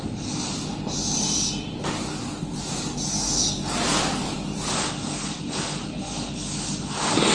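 Dry-erase marker drawing lines on a whiteboard: a series of faint, short squeaky scrapes, each about half a second, with a slightly louder stroke near the end.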